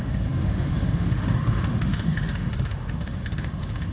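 SPAD biplane's engine idling as the aircraft rolls out on the grass after landing, under a steady low rumble.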